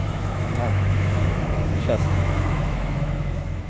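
A bus passing on the road, its engine a steady low hum that swells in the first second and slowly fades.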